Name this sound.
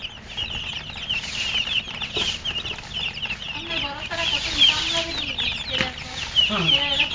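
chicks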